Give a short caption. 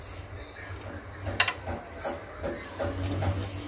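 Hands rubbing and turning dry couscous grains in a steel pot: a soft gritty rustle over a low rumble.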